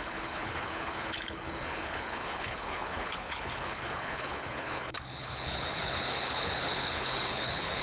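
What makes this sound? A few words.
cricket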